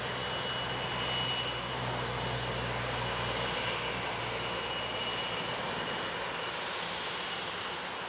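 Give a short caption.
Boeing 777-200ER's GE90 turbofans at taxi power, a steady jet roar with a high whistling whine.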